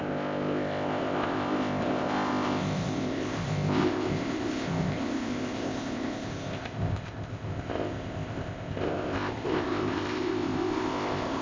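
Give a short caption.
Motocross motorcycle engine heard from on board while riding a dirt track, revving up and down in repeated rising and falling sweeps as the rider works the throttle and gears.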